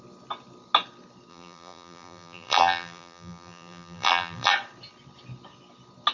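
Silicone pastry brush knocking and clicking against a metal donut pan as its cups are greased, about six light knocks with the loudest a little before the middle.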